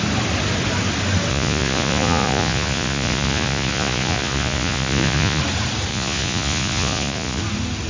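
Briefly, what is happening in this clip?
Steady outdoor rushing noise with a low rumble, the kind wind makes on a phone microphone, with faint distant voices now and then.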